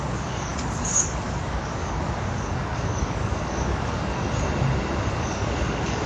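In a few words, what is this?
insect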